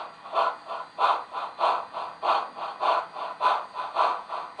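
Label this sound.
model locomotive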